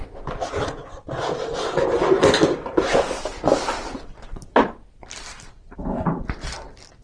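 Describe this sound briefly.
A cardboard box being closed and slid across a wooden tabletop: irregular rubbing and scraping of cardboard, with a few light knocks.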